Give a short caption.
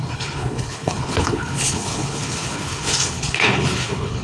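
Handling of a board compass and a long ruler at a blackboard: faint chalk scraping as the circle is finished.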